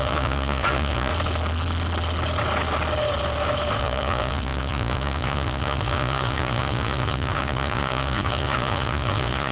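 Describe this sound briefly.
Yamaha Big Bear 400 ATV's single-cylinder four-stroke engine running at a steady, even pitch as the quad wades through a shallow creek, water churning around the wheels.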